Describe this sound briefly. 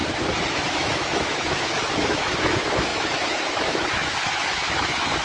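Torrential thunderstorm rain pouring onto a road and pavement, a loud steady hiss.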